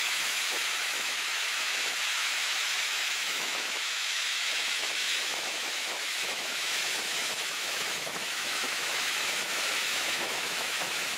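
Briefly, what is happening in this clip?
Surf washing onto a beach, a steady hiss that swells and eases, with wind across the microphone.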